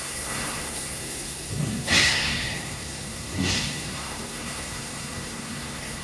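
Two short, sharp hisses of released compressed air, about two seconds in and again a second and a half later, the first the louder, over a steady workshop hiss.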